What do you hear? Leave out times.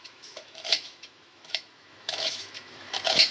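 Kitchen knife slicing a red onion on a wooden cutting board.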